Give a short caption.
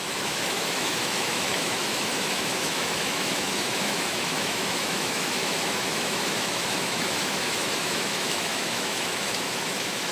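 Heavy downpour with rainwater gushing and splashing as runoff, a steady rushing noise that dips briefly a few times.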